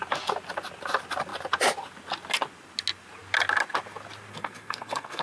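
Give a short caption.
Irregular small clicks and taps of hand work on a Citroën DS instrument cluster: small screws being undone with a screwdriver and the plastic and metal housing being handled, with two short pauses.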